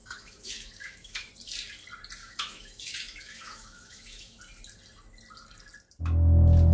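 Water from a bathroom tap splashing irregularly in a sink as it is scooped up by hand onto a face. Near the end a loud, low, droning film score cuts in suddenly.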